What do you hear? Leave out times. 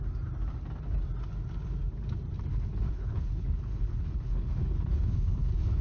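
Low, steady rumble of a car's engine and tyres on the road, heard from inside the cabin while driving.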